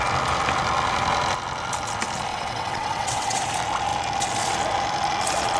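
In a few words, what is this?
water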